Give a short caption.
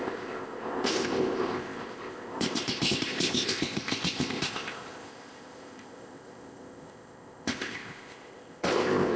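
WECO Art. 1741 'Symphony of Colours' multi-shot firework going off shot after shot, each sharp bang trailing off in a hiss.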